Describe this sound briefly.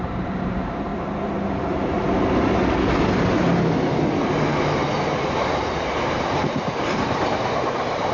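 DB Cargo Class 60 diesel freight locomotive approaching.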